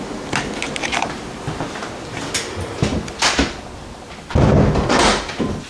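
Clicks and knocks of a door being handled, with two heavy thuds about four and a half seconds in, the loudest sounds here.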